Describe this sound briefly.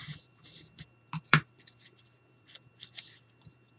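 Plastic burnishing tool rubbed back and forth over the score lines of thick cardstock, pressing the folds in: a run of short, irregular scratchy strokes with a few sharp taps among them.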